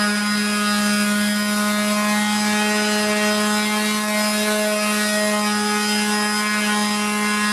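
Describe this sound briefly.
Electric detail sander with a triangular pad running at a steady pitch, its pad rubbing over dried filler and fibreglass mesh on a wall in light surface sanding.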